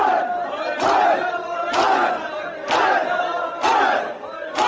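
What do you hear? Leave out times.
Crowd of men performing matam, the Shia mourning chest-beat.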